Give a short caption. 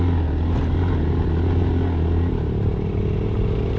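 Single-cylinder motorcycle engine running under way, its low drone strengthening and easing a couple of times with the throttle, over a steady hiss.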